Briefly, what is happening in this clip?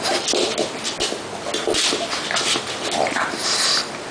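A pug puppy and an adult pug playing on a laminate floor: short dog snuffles and small whining noises, mixed with scattered sharp clicks and taps of claws and paws on the floor.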